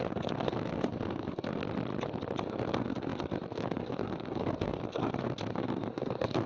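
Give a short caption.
Mountain bike rattling fast down a rough, rocky gravel track: tyres crunching over loose stones and the bike and camera mount clattering with constant small knocks over a steady rumble.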